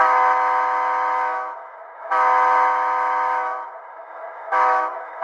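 Sound-equipped HO-scale EMD SD60M model locomotive (Athearn Genesis 2.0) sounding its diesel air horn, a loud steady chord from the model's onboard speaker. It blows the grade-crossing pattern: two long blasts, a short one, then a final long blast that starts near the end.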